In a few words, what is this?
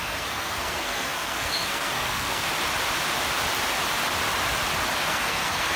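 rain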